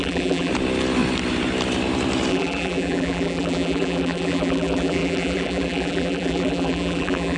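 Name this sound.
chainsaw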